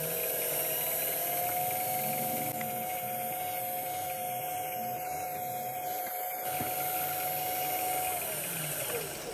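Mini mill spindle motor running with a 15/64 in drill bit drilling a clearance hole in an aluminium block: a steady motor whine over the noise of the machine, and the whine falls away about eight and a half seconds in.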